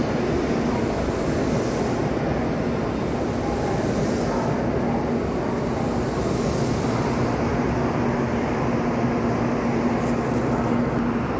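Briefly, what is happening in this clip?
Shinkansen train moving slowly alongside the platform.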